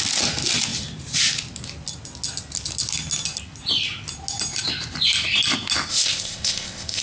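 A kitchen knife slitting open soft kulcha breads: short, sparse scraping and rustling cuts with pauses between them.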